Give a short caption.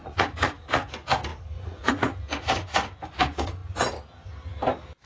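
Hand hammer knocking on a wooden workpiece on a workbench.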